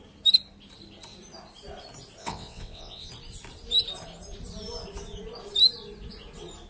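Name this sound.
canary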